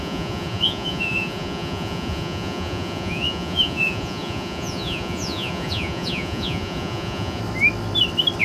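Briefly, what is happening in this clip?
Whistled bird-like calls.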